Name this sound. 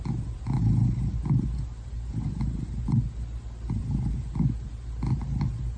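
cat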